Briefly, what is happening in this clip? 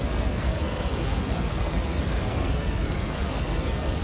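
Niagara's Horseshoe Falls, heard close up: a loud, steady rush of falling water with a deep rumble underneath.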